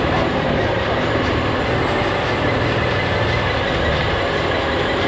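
Scania truck's diesel engine held at steady high revs while its drive tyres spin in a burnout: a constant loud engine note under a steady rushing noise.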